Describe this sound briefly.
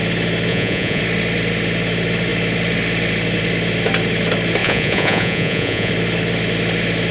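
John Deere 3032E compact tractor's three-cylinder diesel engine running steadily, with a few short knocks and clicks scattered through it.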